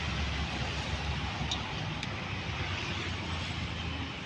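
Steady roadside traffic rumble, with a few faint short clicks.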